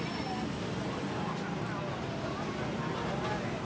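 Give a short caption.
Busy street ambience: steady road traffic with buses and cars running, under the voices and chatter of people close by.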